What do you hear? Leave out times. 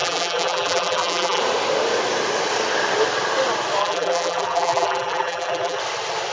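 Steady outdoor background noise with indistinct voices of people talking at a distance.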